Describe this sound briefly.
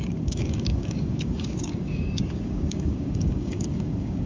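Steady low wind rumble on the microphone, with scattered sharp clicks.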